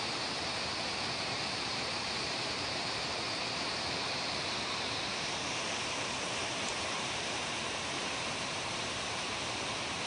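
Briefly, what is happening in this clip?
Steady rushing hiss of a pot of chicken at a rolling boil on a gas burner, with two light knocks of utensils against the pot late on.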